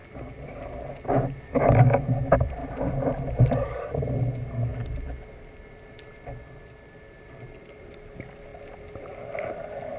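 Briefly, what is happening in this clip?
Muffled underwater sound picked up through a camera housing on a speargun, with scattered knocks and rustles from handling the gun.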